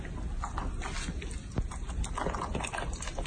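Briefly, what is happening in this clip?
A young macaque chewing a mouthful of banana, with scattered short clicks of its chewing and faint rustling of the banana peel in its hands.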